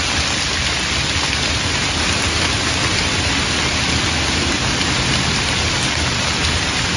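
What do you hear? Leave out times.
Steady rain falling on the leaves around a tree stand.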